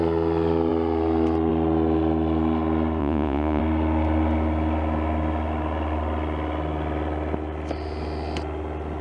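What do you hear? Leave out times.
Small single-engine floatplane's piston engine and propeller at full power, climbing away after takeoff; the steady drone slowly drops in pitch as the plane passes and grows a little fainter.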